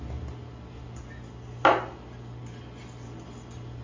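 A single sharp clink of kitchenware about two seconds in, over a steady low hum.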